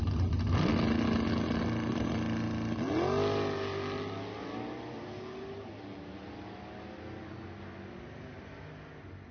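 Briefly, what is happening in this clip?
V8 drag cars revving hard and launching down the strip.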